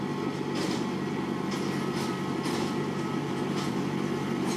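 Compact tractor engine running steadily as the tractor drives along a gravel path toward the listener, with a few short hissy rustles over it.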